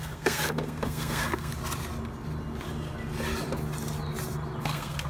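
A low steady hum that fades near the end, with faint rubbing and handling noises from a hand moving along wiring harnesses in an engine bay.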